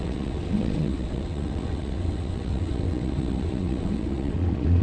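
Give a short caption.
Volvo B58 bus's diesel engine and running noise heard from inside the passenger cabin: a steady low rumble.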